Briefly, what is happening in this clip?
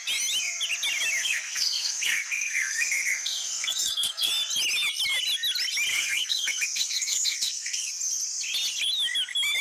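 Orange-headed thrushes singing: a continuous, fast, varied run of chirps, twitters and whistles.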